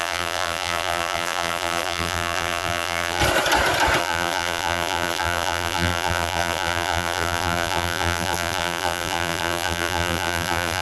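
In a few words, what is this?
engine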